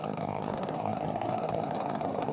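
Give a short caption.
McCulloch 47A two-stroke chainsaw engine running with its bar and chain off, at a steady speed.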